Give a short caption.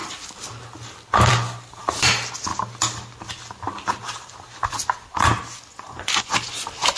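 Hands taking apart an old brass toaster's base with a screwdriver: scattered metal clicks, scrapes and taps as screws and a threaded rod are worked loose.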